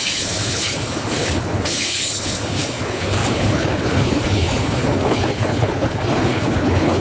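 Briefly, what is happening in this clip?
Double-stack intermodal container train passing at close range: steady rumble of the well cars' wheels on the rails, with bursts of high-pitched wheel squeal.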